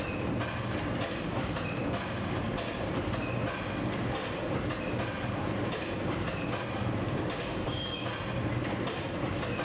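Two automatic water-pouch packing machines running, with a steady mechanical clatter and regular clacks about three every two seconds.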